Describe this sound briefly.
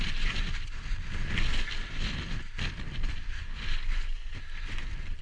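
Mountain bike rolling down rocky slabs and loose stone: tyres crunching and scraping over rock, the bike rattling with many short clicks over the bumps, and a steady low rumble of wind on the microphone.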